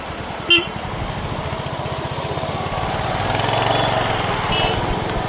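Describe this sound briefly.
City traffic heard from a moving motorcycle: a steady engine and road rumble with several short vehicle-horn toots.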